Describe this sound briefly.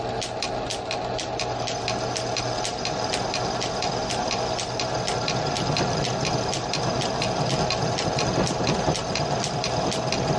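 Small metal lathe running with its chuck spinning, a steady hum with a rapid, even ticking, while the tool turns the threads off a bolt.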